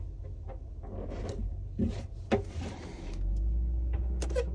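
Small objects being handled and set down on a counter: a few light clicks and knocks over a steady low rumble, which gets louder about three and a half seconds in.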